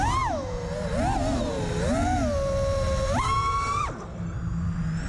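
An FPV quadcopter's brushless motors whining, the pitch swinging up and down with the throttle. About three seconds in they hold a high steady whine, then the throttle is cut and the whine drops away to a low hum as the drone flips.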